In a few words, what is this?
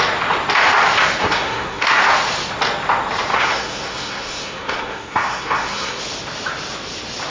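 chalkboard eraser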